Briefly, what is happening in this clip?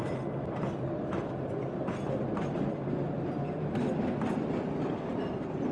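Narrow-gauge railroad passenger cars and a caboose rolling on the track.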